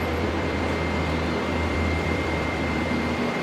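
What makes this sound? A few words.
turboprop airplane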